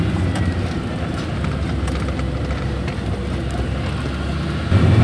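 Car engine and road noise heard from inside the cabin while driving: a steady low hum that grows suddenly louder near the end.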